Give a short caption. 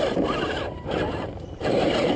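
Axial SCX10 Honcho electric 1/10-scale RC rock crawler clawing over rocks: its motor and gears whir in uneven bursts of throttle.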